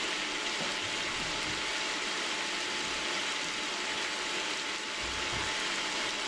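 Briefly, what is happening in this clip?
Chunks of seasoned goat meat with onions sizzling in hot oil in a wok: a dense, steady crackle with a thin steady whine underneath.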